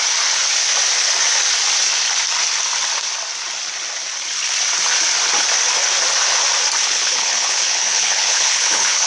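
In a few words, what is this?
frying oil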